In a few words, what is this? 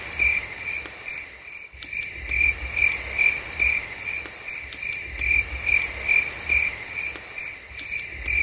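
cricket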